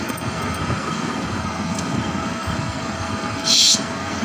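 Steady background hum and hiss with a faint constant tone, the sound of a running room appliance. A short, sharp hiss breaks in about three and a half seconds in.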